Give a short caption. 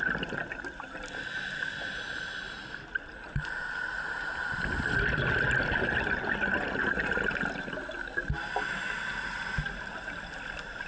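Scuba diver breathing through a regulator underwater.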